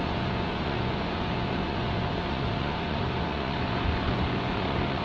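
A compressor running with a steady hum and whine over a low, pulsing throb that turns rougher about four seconds in.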